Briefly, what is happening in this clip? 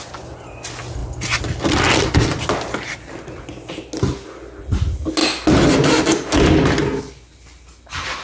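A door being opened and shut.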